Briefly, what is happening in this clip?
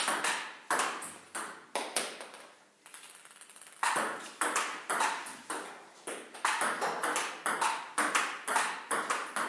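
Table tennis ball hit back and forth in a backhand practice rally.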